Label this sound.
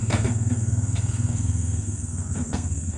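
engine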